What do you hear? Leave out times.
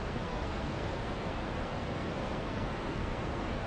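Steady rushing of a mountain waterfall and the white-water rapids below it, the Cascada del Estrecho.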